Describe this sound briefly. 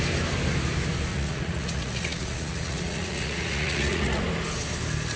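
Steady low rumble and hiss of street background noise.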